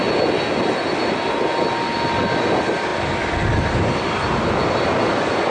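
Boeing 767 freighter's twin jet engines running loud and steady as it rolls along the runway, a constant roar with a faint whine on top.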